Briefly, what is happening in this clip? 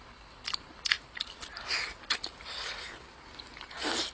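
Close-miked chewing of braised pork: wet mouth clicks and smacks at an uneven pace, with a few louder squelching bites.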